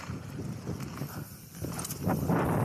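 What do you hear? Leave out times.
Downhill mountain bike ridden fast on a dry dirt trail: tyres rumbling over the dirt, with quick knocks and rattles from the bike over bumps.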